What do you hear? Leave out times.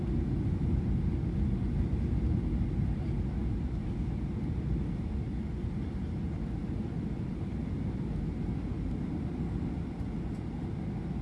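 Steady low cabin rumble inside a Boeing 737-800 rolling along the ground after landing: the engines and the wheels on the pavement.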